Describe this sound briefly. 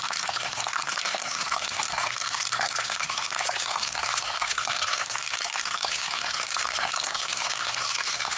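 A small stream running steadily, with a close, even trickling and babbling of water.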